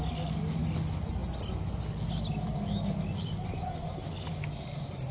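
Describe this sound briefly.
Steady high-pitched trilling of crickets or similar insects.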